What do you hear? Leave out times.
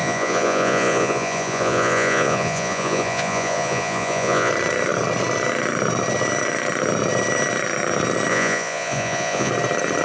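Electric hand mixer running with its beaters churning thick cake batter in a stainless steel bowl, the motor giving a steady high whine.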